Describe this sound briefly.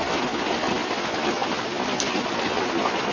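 Heavy rain falling steadily on a clear plastic cover, with water streaming off it in sheets. Now and then a single sharper drop ticks above the steady patter.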